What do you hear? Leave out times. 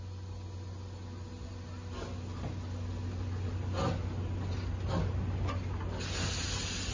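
Steam hissing out low down by the wheels of C11 123, a 1947 Hitachi-built C11 tank steam locomotive.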